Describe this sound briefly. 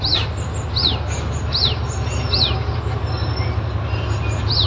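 Ibara Railway IRT355 diesel railcar running with a steady low engine drone as it stands.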